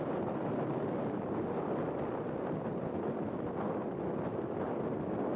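Strong wind blowing over the camera microphone, a steady, loud rushing that does not let up.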